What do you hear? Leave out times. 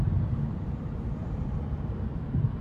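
Car cabin noise at highway speed: a steady low rumble of tyres and engine that swells now and then.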